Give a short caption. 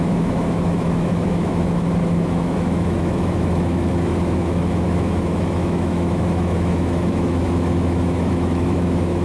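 Cessna 150's four-cylinder Continental O-200 engine and propeller running steadily in flight, heard from inside the cabin as a loud, even drone.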